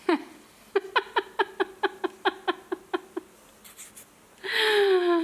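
A woman laughing: an even run of about a dozen short 'ha's, about five a second, starting about a second in. Near the end, one long voiced call sliding down in pitch.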